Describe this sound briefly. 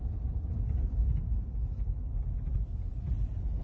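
Car driving, heard from inside the cabin.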